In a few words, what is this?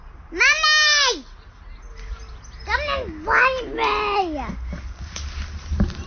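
child voice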